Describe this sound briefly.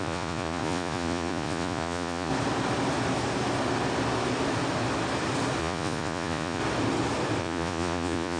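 Steady loud machine noise: an even rush of air with a low hum underneath.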